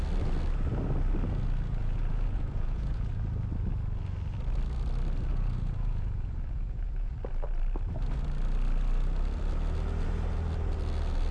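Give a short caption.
Motorcycle engine running at low road speed, with wind noise on the microphone; the engine's pitch steps up and down a few times with the throttle.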